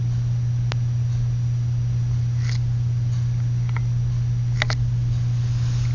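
A steady low hum, with a sharp click about a second in and a quick double click near five seconds.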